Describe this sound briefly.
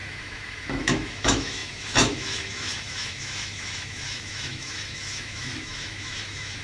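Butter, oil and tomato paste sizzling in a frying pan.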